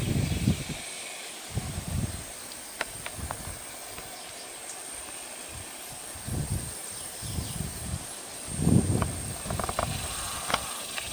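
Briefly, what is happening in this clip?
Outdoor background noise.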